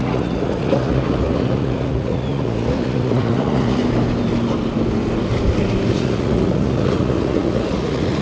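Cruise ship engines producing a low, steady drone, with a few held tones that shift in pitch now and then, over a wash of wind and water noise.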